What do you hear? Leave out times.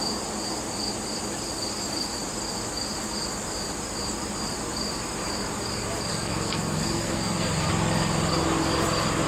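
Chorus of crickets or similar insects.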